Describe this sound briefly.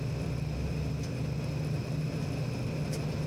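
Airliner cabin noise in flight: a steady low drone of engines and rushing air, with a faint steady high whine above it.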